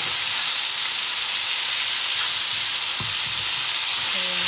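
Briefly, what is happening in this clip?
Meatballs, mushrooms and onions sizzling steadily in hot oil in a frying pan as they are stirred with a silicone spatula.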